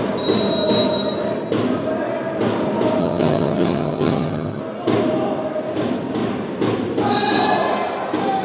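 A volleyball rally in an echoing sports hall: a string of sharp slaps and thuds as the ball is served, passed and spiked, over a steady din of crowd voices.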